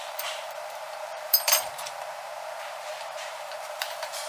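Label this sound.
metal track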